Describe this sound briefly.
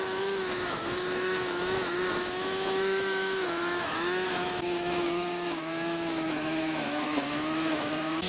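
A small engine running fast, its pitch wavering and dipping briefly now and then.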